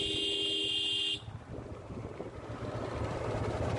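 Motorcycle horn sounding once, a steady tone held for about a second and a half, over the engine and wind noise of the moving motorcycle. After the horn stops, the riding noise drops and then slowly builds again.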